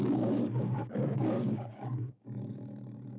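Lion roaring on the MGM logo soundtrack: two loud roars, the second starting about a second in, then a quieter, longer growl near the end.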